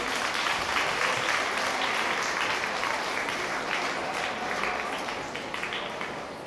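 Audience applause: dense clapping that slowly dies down, with one sharp knock near the end.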